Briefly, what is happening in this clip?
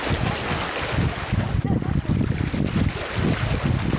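Wind buffeting the microphone over the sound of the sea lapping around the rocks, in uneven gusts.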